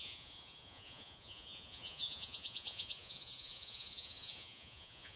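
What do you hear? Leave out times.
Songbirds singing: runs of high, clear chirping notes and rapid buzzing trills.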